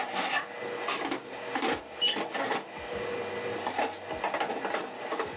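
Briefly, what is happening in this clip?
Steady machine hum made of several fixed tones.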